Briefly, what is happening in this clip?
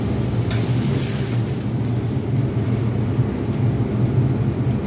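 Steady kitchen noise.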